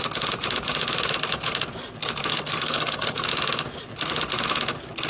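IBM Selectric electric typewriter typing fast runs of characters, its typeball striking the paper in a rapid clatter, with brief pauses about one and a half, three and a half and four and a half seconds in.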